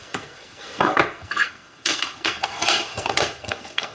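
Craft tools and hard plastic items being handled on a desk: a series of short clicks, taps and light clatters, with some rustling, as things are set down and picked up.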